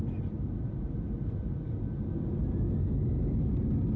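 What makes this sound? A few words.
jet engine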